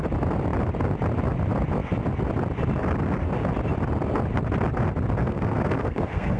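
Mumbai Western Railway suburban electric train running at speed: a steady low rumble with continuous rattling clatter, and wind buffeting the microphone.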